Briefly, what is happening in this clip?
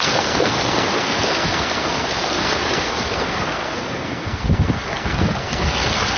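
Sea waves washing onto the shore.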